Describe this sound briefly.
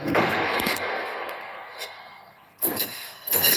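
Heavy wooden church main doors being unbarred and worked open: a knock echoing through the empty church.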